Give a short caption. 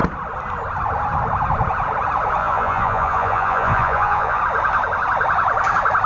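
Several emergency-vehicle sirens sounding at once, their fast-warbling yelp and wail tones overlapping steadily.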